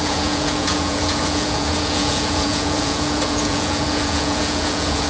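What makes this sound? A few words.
workshop machinery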